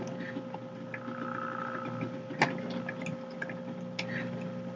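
HO scale model train, a Union Pacific 4449 4-8-4 steam locomotive model and a GP40-2 diesel model, backing slowly along the track: a faint steady electrical hum with scattered small clicks from the wheels on the rails, and one sharper click a little past halfway.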